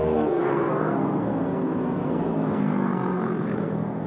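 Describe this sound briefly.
Several racing motorcycle engines revving hard and overlapping, each note climbing in pitch and dropping back at every gear change as the bikes accelerate and brake around the circuit.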